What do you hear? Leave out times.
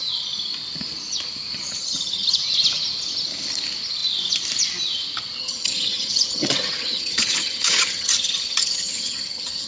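Countryside ambience: a steady high insect drone.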